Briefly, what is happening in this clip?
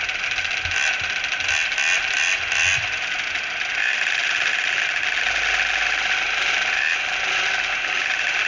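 Small mini moto engines buzzing at a high pitch, heard from the rider's helmet.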